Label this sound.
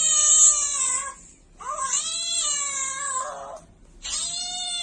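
cat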